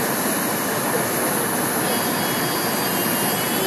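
Steady jet engine noise from a Boeing 737-800's CFM56 turbofans as the airliner takes off.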